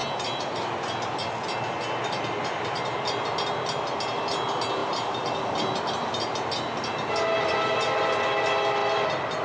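Air horn of an approaching freight locomotive, sounding one blast of about two seconds, a chord of several tones, about six and a half seconds in.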